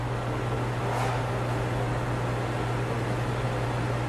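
Steady low machinery hum over a constant noise, from equipment running in a brewery tank room.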